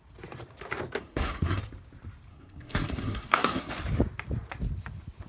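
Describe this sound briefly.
Knocks, clatter and rustling handling noise from a hand-held phone being carried on the move.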